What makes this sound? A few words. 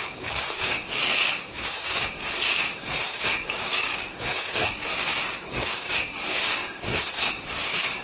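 hand saw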